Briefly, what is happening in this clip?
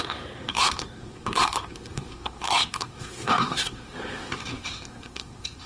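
Paper pieces being handled, slid and pressed down on a scrapbook page: irregular rustles, taps and light scrapes of cardstock.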